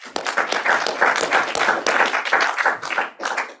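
Audience applauding: dense clapping that builds in the first second, holds, and dies away just before a man's voice begins at the very end.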